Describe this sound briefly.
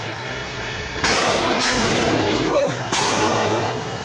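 AR-15 rifle in 5.56/.223 with a 16-inch barrel fired shot by shot in an indoor range.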